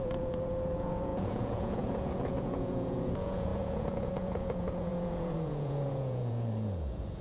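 Superbike engine held at steady high revs, then the revs fall away over about two seconds near the end as the bike slows. A few sharp pops sound over it.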